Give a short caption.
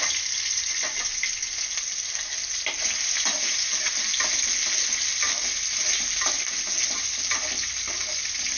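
Chopped onions sizzling as they fry in hot oil in a kadai, with a slotted metal spoon stirring and scraping against the pan in short clicks.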